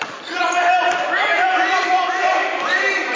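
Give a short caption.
A basketball being dribbled on a hardwood court during live play, with players and coaches shouting and calling out throughout, in a large gymnasium.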